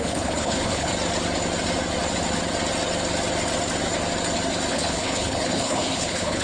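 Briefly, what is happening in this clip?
Puffed rice stick extruder machine running steadily, its drive and screw making a continuous mechanical drone with a hum of several steady tones.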